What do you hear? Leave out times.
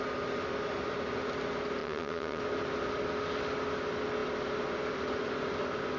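Suzuki Baleno driving at around 90 to 100 km/h, heard from inside the cabin: a steady engine drone with a few held tones over road and wind noise.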